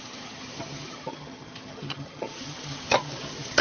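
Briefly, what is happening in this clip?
Tomato-onion masala with boiled eggs sizzling in a cast-iron pan.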